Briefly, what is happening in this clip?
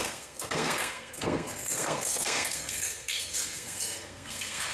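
Ford Focus bonnet being released at its front catch and lifted open: a series of metallic clunks and rattles.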